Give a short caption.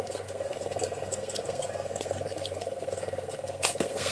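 A steady low hum runs throughout.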